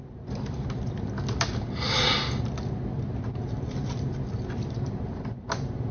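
Handling noise of a self-adhesive LED strip being peeled and pressed into place: scattered light clicks and rustles, with a short hissing peel about one and a half seconds in, over a low steady hum.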